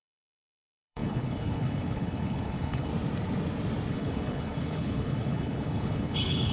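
A moving car's road noise and engine rumble inside the cabin, after about a second of dead silence at the start. A high steady tone joins in about six and a half seconds in.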